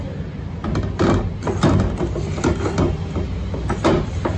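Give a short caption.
Perforated steel ladle scraping and knocking against a steel kadai as roasted peanuts are stirred and turned through thick jaggery syrup: irregular clanks and scrapes, with a steady low hum underneath.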